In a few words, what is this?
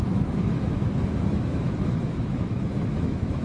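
car interior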